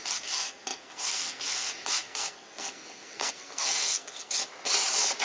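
Fingers rubbing and crinkling white repair tape and the thin tail covering as the tape is worked around the tail's edge. The sound comes in short, irregular rustling bursts.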